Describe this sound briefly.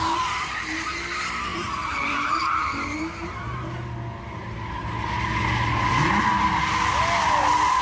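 Car tyres screeching as a car spins donuts.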